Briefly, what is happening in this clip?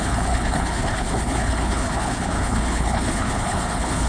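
Mini excavator's diesel engine idling steadily.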